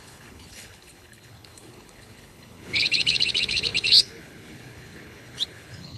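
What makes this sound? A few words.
songbird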